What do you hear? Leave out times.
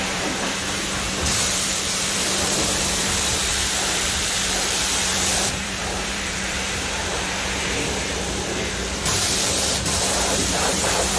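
High-pressure washer spraying water: a loud, steady hiss that grows louder and softer a few times.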